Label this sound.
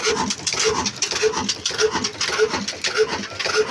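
diesel engine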